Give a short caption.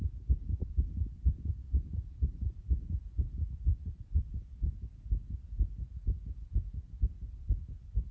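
A fast heartbeat: rapid, regular low thumps.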